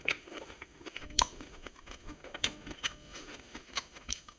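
Close-up chewing of rotisserie chicken and cheese-sauced broccoli: a run of sharp, irregular mouth clicks, loudest in the middle.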